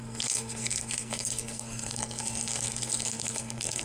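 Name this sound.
plastic bag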